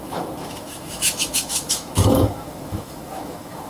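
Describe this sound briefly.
Small kitchen knife cutting through a crisp apple in the hand: short, crisp slicing strokes, some in quick runs of four or five.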